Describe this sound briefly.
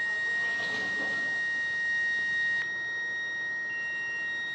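Iron induction melting furnace running with a steady high-pitched whine.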